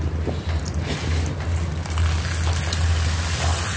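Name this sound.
scrub brush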